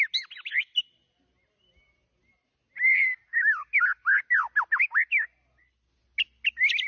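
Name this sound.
white-rumped shama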